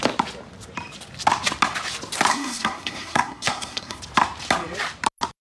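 A one-wall handball rally: a rapid run of sharp slaps as the small rubber ball is struck by hand and rebounds off the wall, two or three smacks a second. The sound cuts out abruptly near the end, a dropout in the live stream's connection.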